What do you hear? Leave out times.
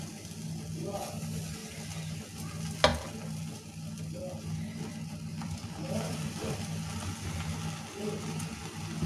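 Marinated chicken pieces sizzling on a wire grill over an open gas burner flame, under a steady low hum.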